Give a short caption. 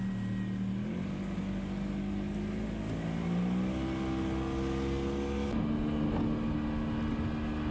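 Tiller-steered outboard motor on a flat-bottom boat speeding up.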